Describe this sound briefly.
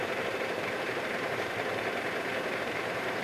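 Steady hum of idling emergency-vehicle engines, with faint voices underneath.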